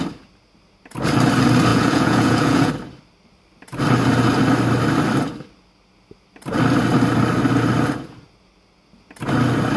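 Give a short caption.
Breville Sous Chef BFP800XL food processor motor pulsed in about ten short bursts.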